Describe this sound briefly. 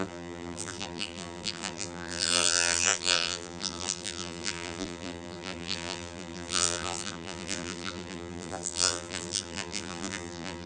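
Close-up eating of small snails in their shells.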